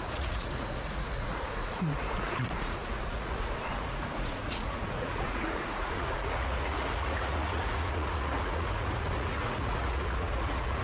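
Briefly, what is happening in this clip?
Steady rush of flowing creek water.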